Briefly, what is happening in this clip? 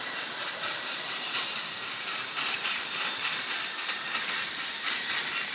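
Battery-powered TrackMaster toy tank engine (a repainted 2012 Thomas) running along plastic track pulling coaches: a steady whirr of its small motor and gears with fine rapid clicking from the wheels on the track.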